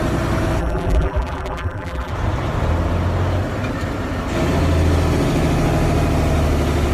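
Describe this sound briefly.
Cummins diesel engine of a 1998 International 9400 truck running, heard from inside the cab. The engine note eases off and picks up again several times as the driver changes gears on the 10-speed Spicer manual transmission.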